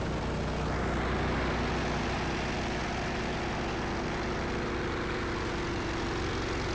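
Allis-Chalmers One-Seventy tractor's four-cylinder gasoline engine idling steadily through a replacement 1986 Camaro muffler. It is missing on one cylinder, which the owner puts on the second or third, and he thinks it is not getting enough fuel.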